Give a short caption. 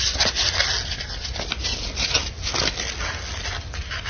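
Abrasive sanding on a rusty old knife. Irregular scraping strokes come first.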